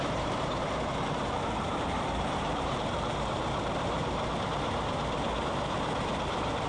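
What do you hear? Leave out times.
Trailer sewer jetter running steadily at high pressure: engine and pump drone under the loud hiss of a high-torque jetting nozzle spraying water inside a 24-inch corrugated plastic pipe.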